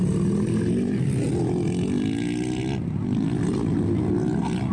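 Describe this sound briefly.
Several motocross dirt-bike engines revving and easing off as they race round a dirt track, their pitch repeatedly rising and falling with the throttle.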